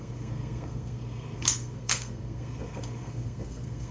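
Two short, sharp clicks about half a second apart near the middle, from a flat iron and a heat-resistant plastic straightening comb being worked down a section of hair, over a faint steady low hum.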